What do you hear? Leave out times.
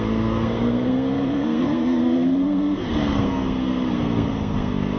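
Dirt bike engine under way, its pitch rising and falling with the throttle.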